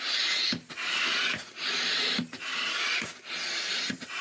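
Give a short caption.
Hand air pump inflating a balloon through its hose.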